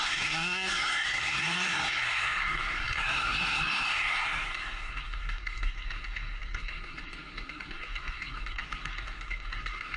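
Holzknecht HS 410 two-stroke chainsaw revved up and down in about four short bursts while cutting limbs off a felled spruce, then settling to a steady idle for the second half.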